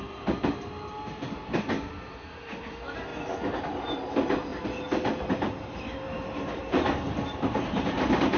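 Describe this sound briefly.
Nishitetsu 9000 series electric train heard from inside the car as it accelerates: its Toshiba hybrid-SiC IGBT VVVF inverter and totally enclosed fan-cooled induction motors whine in several tones that climb steadily in pitch. The wheels clack over rail joints at irregular intervals.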